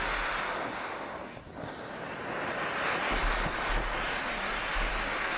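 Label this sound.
firework fountain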